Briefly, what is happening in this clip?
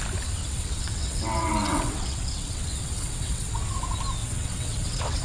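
Outdoor farm ambience: a steady low rumble and a steady high hum.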